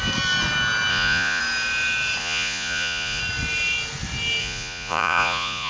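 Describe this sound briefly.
Distant whine of an electric model plane's motor and propeller, its pitch shifting as the throttle changes, with wind rumbling on the microphone.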